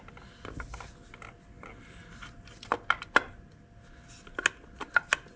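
Scattered light metallic clicks and taps as an HEI distributor is handled and worked down into its bore on a small-block Chevy engine, with small clusters of clicks about two and a half seconds in and again near the end.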